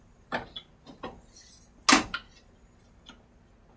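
A handful of light metal clicks and taps as a sliding bevel gauge is handled and set to an angle. The clicks are irregular, and the sharpest comes about halfway through.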